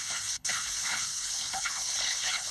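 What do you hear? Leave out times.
Chopped seasonings sizzling in hot oil in a large metal wok, with a metal spoon scraping and stirring against the pan.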